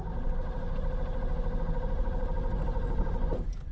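A car's starter motor cranking the engine with a steady whine for about three and a half seconds, starting with a sharp click, then stopping without the engine catching. The car will not start, which the driver puts down to something getting wet in the car wash.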